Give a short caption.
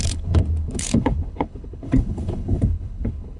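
Metal tools and screws clicking, clinking and knocking against the plastic housing and trim under a car's dashboard while the blower fan is being unbolted.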